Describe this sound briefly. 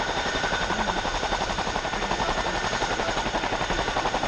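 Boeing CH-47F Chinook tandem-rotor helicopter running with both rotors turning: a loud, rapid, steady rotor chop with the high, steady whine of its twin turboshaft engines over it.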